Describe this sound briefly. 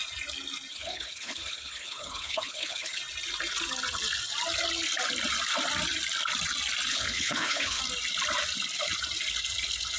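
Thin stream of water running from a small PVC pipe outlet and splashing over hands being rinsed.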